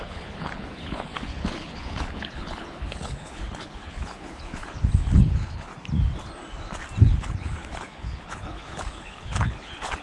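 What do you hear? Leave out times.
Footsteps of a person walking at a steady pace on a wet, gritty road, a regular crunch of shoes.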